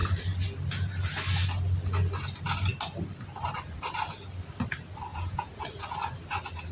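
A small knife cuts through a red bell pepper held in the hand, making faint repeated crunches and scrapes. A faint steady low hum runs underneath.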